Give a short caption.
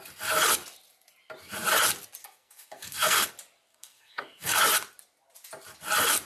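Block plane blade rubbed back and forth by hand on fine sandpaper during sharpening.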